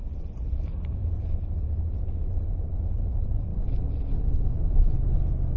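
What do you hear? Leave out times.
Low, steady rumble of a car's engine and tyres on the road while driving, heard from inside the vehicle.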